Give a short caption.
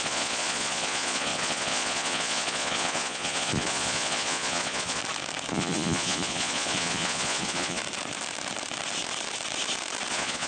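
Firework fountain burning, spraying sparks with a continuous hiss and dense crackling.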